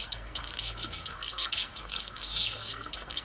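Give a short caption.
Dubstep playing faintly and thinly through a pair of earbuds, heard mostly as an even, rapid ticking of its beat.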